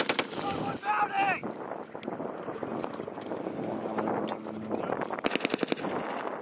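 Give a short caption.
Belt-fed machine gun firing two bursts.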